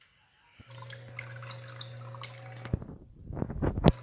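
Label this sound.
aquarium filter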